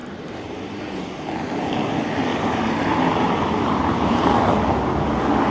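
A motor vehicle approaching along the street, its engine and tyre noise growing steadily louder over several seconds.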